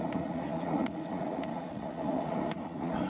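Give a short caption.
Oxy-fuel torch flame burning steadily as it heats a rusted, seized latch pin to free it, with scattered small clicks over the steady noise.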